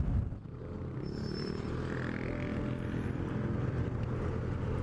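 Yamaha TMAX maxi-scooter's parallel-twin engine running at a steady cruise as it is ridden. Heavy wind rush is loud at first and drops away about half a second in, leaving the engine's even hum.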